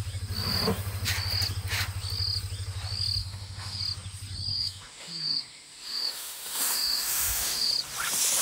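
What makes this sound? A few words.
elephant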